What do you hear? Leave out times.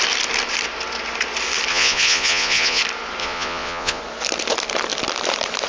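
Plastic bag crinkling and foam packing end caps rubbing as a laptop is worked out of its box, in irregular rustling bursts with small clicks.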